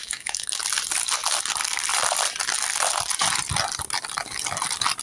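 Clear plastic bags of diamond-painting drills being handled and crinkled: a continuous run of small crackles and rustles.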